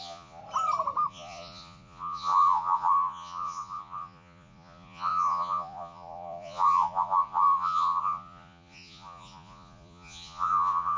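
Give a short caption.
Zebra dove (perkutut) cooing.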